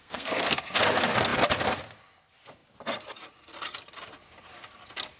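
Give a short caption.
Hands pulling at an old car wiring loom and its plastic connectors and module: irregular rustling, scraping and small clicks.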